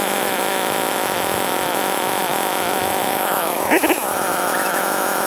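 Petrol chainsaw running steadily between cuts into a log, with one quick rev about three and a half seconds in.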